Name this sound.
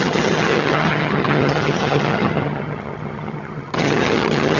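fireworks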